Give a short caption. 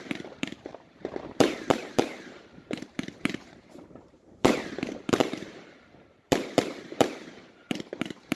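Fireworks shells launching from the ground and bursting overhead: sharp bangs coming in quick clusters throughout, each trailing into a short echo.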